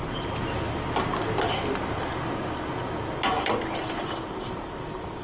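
Metal ladle stirring a thick coconut-milk vegetable curry in a stainless steel pot, clinking against the pot four times in two quick pairs.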